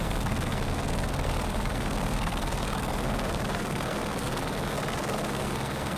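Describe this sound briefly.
California Highway Patrol AS350-type turbine helicopter flying low overhead, its main rotor and engine running steadily.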